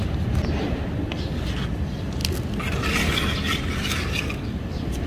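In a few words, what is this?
kitten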